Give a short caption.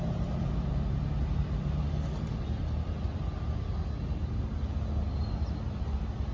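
Isuzu wing van truck's diesel engine idling with a steady low rumble.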